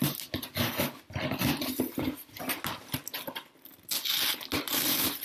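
Packing tape being peeled and torn off a cardboard box by hand, with the cardboard flaps rubbing and scraping: a run of scratchy tearing noises and sharp clicks. The longest, loudest tear comes a little after three and a half seconds in.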